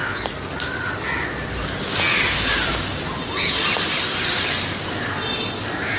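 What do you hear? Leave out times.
Scattered bird calls, some of them harsh and caw-like, over a steady outdoor hiss.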